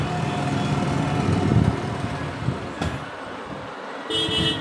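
Vehicle engine running in the background, with a brief horn toot about four and a half seconds in and a sharp click just before it.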